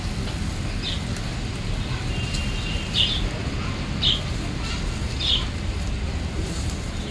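A small bird chirping: short high chirps, each well under a second, repeated roughly once a second over a steady low background noise.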